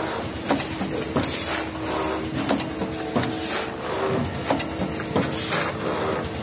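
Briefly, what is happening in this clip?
Vertical tea bag packing machine running: a loud, continuous mechanical clatter of repeated knocks and clicks.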